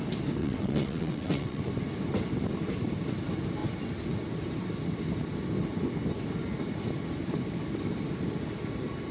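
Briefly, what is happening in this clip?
A passenger train running at speed, heard from aboard the coach: steady rumble and wheel-on-rail clatter.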